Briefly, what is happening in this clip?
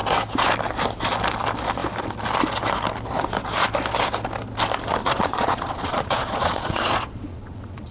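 Close-miked chewing of McDonald's french fries, in bursts of crunchy mouth noises with short pauses, along with light rustling of the cardboard fry carton as fries are picked out.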